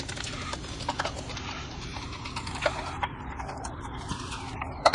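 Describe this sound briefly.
Hands spreading loose fibrous bedding into a clear plastic worm bin: scattered light clicks, taps and rustles against the plastic.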